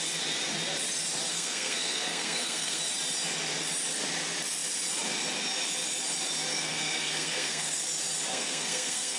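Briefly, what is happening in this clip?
Rotating gusseting machine for plastic film running, drawing the film tube off its roll through the rollers: a steady, loud rushing hiss over a low hum.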